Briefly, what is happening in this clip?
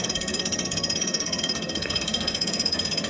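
Steady rapid chattering and a high whine from a high-voltage discharge rig running on a low-pressure bell jar.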